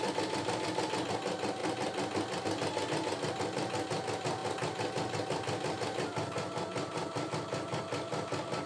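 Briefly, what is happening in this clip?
CNY E960 computerized embroidery machine stitching a design: the needle runs in a fast, even rhythm while the hoop moves, over a steady motor whine that changes pitch a few times.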